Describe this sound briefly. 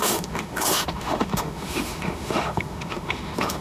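Close-miked eating of a sesame-bun burger: biting, chewing and wet mouth sounds, with many small crisp clicks.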